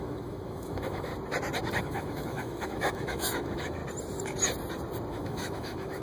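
Miniature schnauzer panting with its nose in an animal burrow, with a few short scratches as it digs at the dirt.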